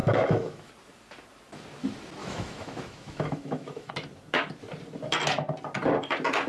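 Wooden blocks and pegs of a wooden mosque-model puzzle knocking and clattering on a wooden table as children pull it apart, with a heavy knock at the start as the model is set down and the clatter growing busier from about halfway.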